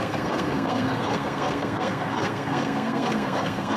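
Outboard motor's electric starter cranking the engine weakly without it firing, with a regular ticking about three times a second. Not enough power is reaching the starter through the long cables from the relocated battery.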